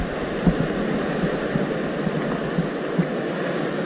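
Sea surf washing steadily, its rushing noise filling a sea cave, with a few faint clicks scattered through it.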